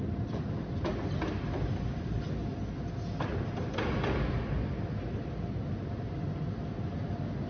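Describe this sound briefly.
A forklift handling a big-bag bin: steady mechanical rumble with a constant whine.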